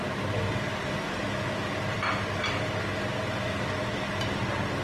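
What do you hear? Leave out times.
Vegetables cooking in a frying pan with a quiet sizzle over a steady low hum, as carrots are added and stirred with a spatula.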